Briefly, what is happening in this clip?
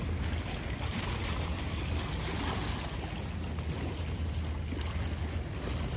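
Wind buffeting the microphone over ocean surf.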